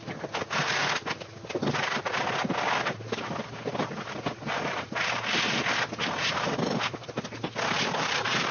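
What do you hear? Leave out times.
Gloved hands wiping a cloth over a plastic door panel in repeated rubbing strokes.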